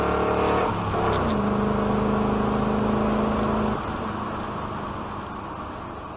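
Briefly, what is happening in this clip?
Carbureted 302 V8 in a 1970s Ford F-series pickup with a T5 five-speed manual, heard from inside the cab. It pulls hard through the gears, its note climbing between shifts with breaks at the shifts.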